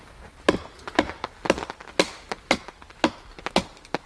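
A wooden baton striking the spine of a knife driven into a short log, splitting it into kindling: sharp knocks about two a second, starting just under a second in.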